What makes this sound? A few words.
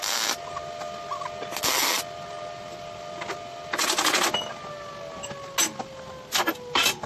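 welder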